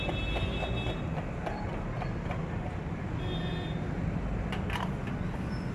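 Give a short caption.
Steady low rumble of a street-stall wok burner under an iron wok of bubbling gravy, with light sizzling ticks from the wok.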